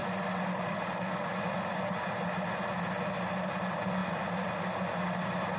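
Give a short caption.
Electric kettle heating water toward the boil: a steady rushing hiss over a low hum, growing slowly louder.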